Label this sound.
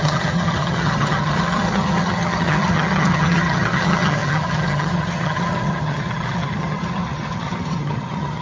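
model locomotive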